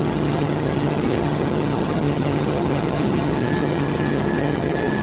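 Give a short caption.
Steady rumble on a moving escalator in a rock-cavern metro station.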